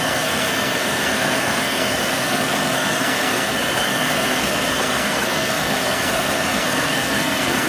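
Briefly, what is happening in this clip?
Electrolux EKM3407R stand mixer's motor running at its top speed (speed 6), loud, at about 83–84 dB on a meter 30 cm away.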